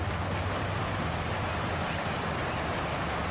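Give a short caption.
The Chippewa River in major flood, rushing past as a steady wash of water noise with a low rumble underneath.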